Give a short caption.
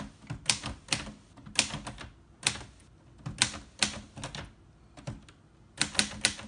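A 1947 Royal Quiet De Luxe manual typewriter being typed on: rapid runs of keystrokes broken by short pauses.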